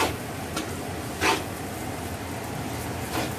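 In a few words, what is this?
wok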